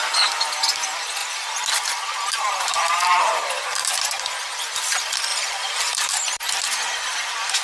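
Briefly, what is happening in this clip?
Scattered light knocks and taps of a steel square and pencil against a plywood board during marking out.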